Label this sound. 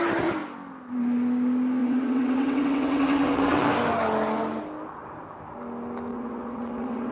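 car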